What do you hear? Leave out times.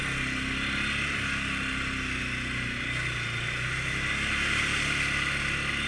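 Can-Am Outlander 450 L ATV's single-cylinder engine running steadily under way on a dirt trail, its pitch rising and falling gently with the throttle.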